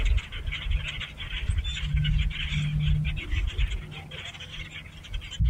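A large flock of small dark birds chattering and calling together, a faint, dense twittering with no gaps, over a low steady hum.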